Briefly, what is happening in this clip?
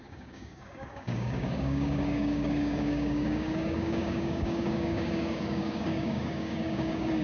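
A heavy vehicle's engine running.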